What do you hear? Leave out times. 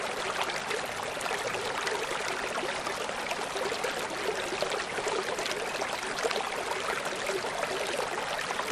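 Running water rushing steadily, an even unbroken wash with no deep rumble.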